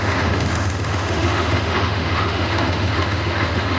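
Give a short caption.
A construction-site machine engine runs steadily with a strong low hum.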